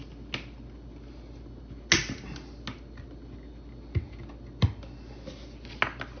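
Scattered sharp plastic clicks and snaps, about six of them, as the cap of a plastic sesame-oil jug is worked open by hand; the loudest snap comes about two seconds in.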